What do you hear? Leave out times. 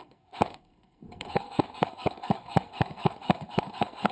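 Airsoft electric rifle firing in rapid bursts of sharp mechanical clacks.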